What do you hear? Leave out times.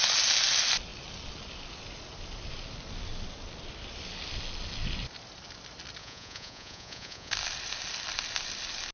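Two beef fillet steaks sizzling in oil in a frying pan.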